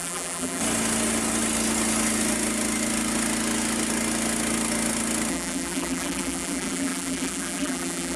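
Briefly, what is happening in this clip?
Portable band sawmill's gasoline engine running at speed while the band blade is pushed through a cedar log.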